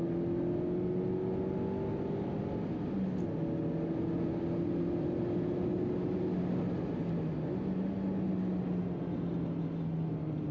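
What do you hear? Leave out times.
Mazda MX-5 ND1 four-cylinder engine, heard from inside the cabin while it is driven hard on track. The engine note climbs steadily under acceleration and drops sharply several times, over a steady hiss of road noise.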